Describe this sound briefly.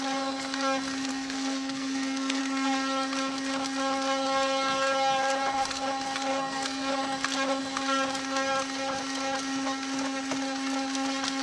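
12-volt handheld in-car vacuum cleaner running, its motor giving a steady whine at an unchanging pitch over a hiss of suction, as the nozzle is worked across the car's carpet and floor mat.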